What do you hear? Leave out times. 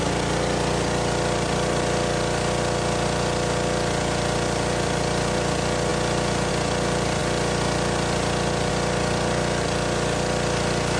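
Petrol-engine pressure washer running steadily, its small engine's even hum under the hiss of the high-pressure water jet spraying from the wand.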